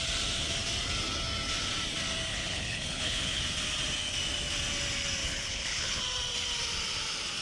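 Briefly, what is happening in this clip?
Zipline trolley running fast along the steel cable: a continuous whirring whine over a loud rush of wind.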